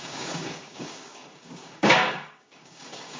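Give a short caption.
Dishes and cutlery clattering as they are handled on a kitchen worktop.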